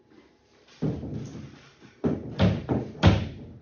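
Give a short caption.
A drywall sheet being handled and pushed up against wooden ceiling joists: a scraping rustle.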